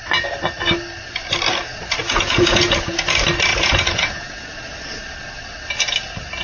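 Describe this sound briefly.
Steel hole-cleaner attachment clinking and knocking against the post-hole auger's drive shaft as it is slid onto the shaft.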